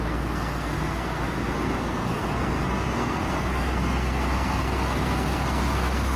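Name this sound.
truck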